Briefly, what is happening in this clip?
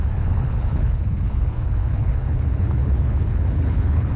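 Car driving: a steady low rumble of engine and road noise, unchanging in level.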